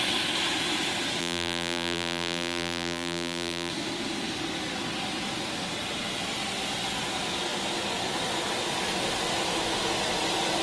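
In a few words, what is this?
jet engine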